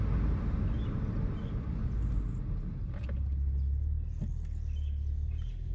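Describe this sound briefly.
VW Golf 7 R's turbocharged 2.0-litre four-cylinder engine, fitted with a downpipe, accelerating hard.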